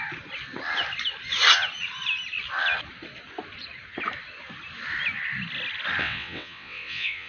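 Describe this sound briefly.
Birds calling and chirping around a farmyard in many short, separate calls.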